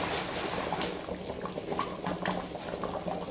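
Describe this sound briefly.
Thick pork and taro-flower curry boiling in a steel kadai, with many small irregular bubble pops.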